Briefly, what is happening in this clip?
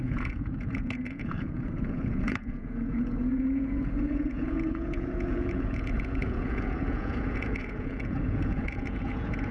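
Electric scooter riding on asphalt: a steady rumble of tyres and wind on the microphone.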